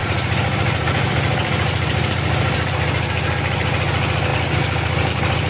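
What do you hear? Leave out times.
Band sawmill machinery running steadily: an unbroken low mechanical drone with a few steady tones over it.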